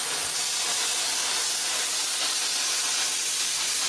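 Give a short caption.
Plasma cutter torch cutting steel plate.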